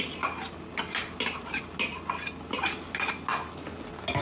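A slotted steel spoon scraping puréed tomato out of a small bowl and then stirring it into a metal pan: a string of irregular clinks and scrapes, the sharpest about three and a half seconds in.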